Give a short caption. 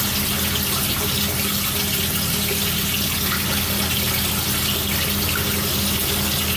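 Water running steadily, with a low, even hum beneath it.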